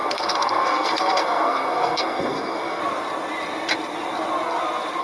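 Steady road and engine noise of a car driving on a highway, as a dashcam picks it up, easing a little toward the end. A few sharp ticks are heard in the first half.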